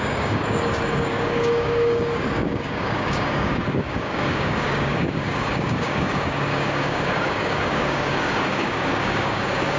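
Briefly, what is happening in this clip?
Street traffic dominated by diesel buses running.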